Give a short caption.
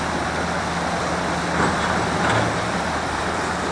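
River water rushing over rapids: a steady, even rush.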